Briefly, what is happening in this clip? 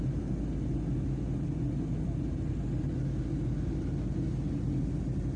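Airliner cabin noise in flight: a deep, steady rumble of engines and rushing air heard from inside the cabin.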